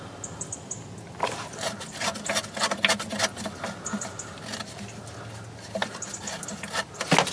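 Scattered, irregular light metal clinks and taps of hand tools working the starter motor's mounting nut, with one sharper knock near the end.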